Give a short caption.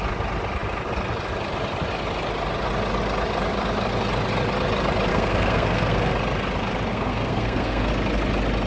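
Scania R truck's diesel engine idling steadily.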